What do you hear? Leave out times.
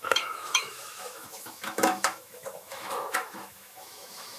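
Scattered metal clinks and knocks of tools and parts being handled while a moped's fuel tank is fitted onto the frame.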